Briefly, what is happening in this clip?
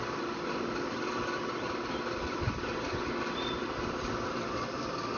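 A steady mechanical hum at one constant pitch, like a motor running.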